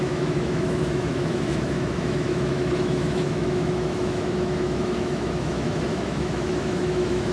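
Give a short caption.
Steady kitchen fan hum with a wooden spatula stirring ground meat in a wok.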